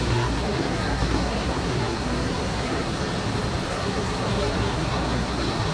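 Steady street traffic noise, an even background rumble and hiss with no distinct events.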